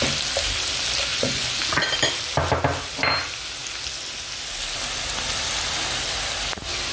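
Chopped onion, leek and green pepper sizzling steadily in hot oil in a non-stick frying pan, stirred with a silicone spatula that scrapes and knocks against the pan several times, mostly in the first half and once near the end.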